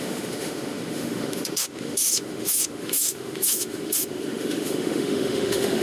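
About seven short, sharp crackles of dry leaves and twigs, roughly two a second, from about one and a half seconds in to about four seconds in, over a steady low rumble.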